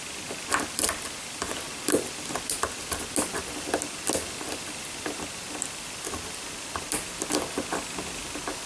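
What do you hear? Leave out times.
Lock-picking in a brass padlock: a narrow hook and tension wrench working the pins in the keyway, giving faint, irregular small metallic clicks, some in quick little clusters.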